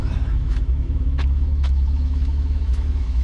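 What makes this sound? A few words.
car engine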